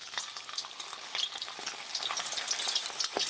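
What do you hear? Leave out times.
Potato-starch-coated chicken wings deep-frying in 180 °C oil.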